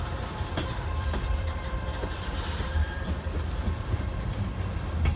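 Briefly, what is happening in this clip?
Tank cars of a CSX freight train rolling past on the rails: a steady low rumble of steel wheels, with a thin squeal from the wheels held through the whole passage and scattered clicks and clanks.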